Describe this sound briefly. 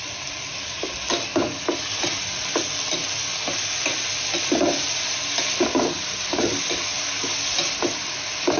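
Diced pork, garlic and dried scallops sizzling in a non-stick frying pan, stir-fried with a wooden spatula that knocks and scrapes against the pan at irregular intervals. The splash of Shaoxing wine just added is being fried down until it dries.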